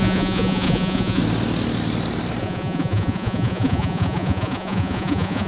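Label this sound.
vehicle engine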